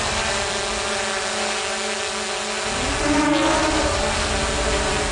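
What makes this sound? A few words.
drone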